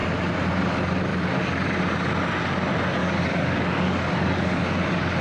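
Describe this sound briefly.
Airbus Super Puma-type twin-turbine helicopter running on the ground with its rotors turning, a loud, steady engine and rotor noise that holds level throughout.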